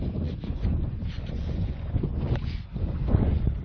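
Wind buffeting the microphone as an uneven low rumble, with some rustling and scuffing from gloved hands working in the soil of a freshly dug hole.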